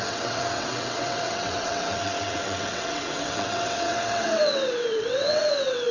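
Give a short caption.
Small handheld vacuum cleaner running steadily with a high motor whine, drawing dust out of a fabric carbon air-purifier filter through its hose and brush nozzle.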